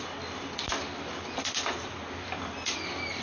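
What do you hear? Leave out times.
Melon seeds popping as they dry-roast in a hot kadai.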